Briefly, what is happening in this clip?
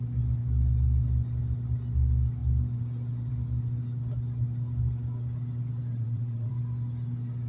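Airliner engines at takeoff power heard from inside the cabin: a steady low drone.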